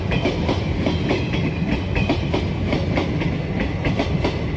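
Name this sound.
train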